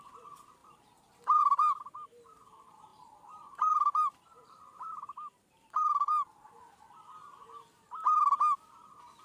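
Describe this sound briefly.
Zebra dove (perkutut) singing vigorously.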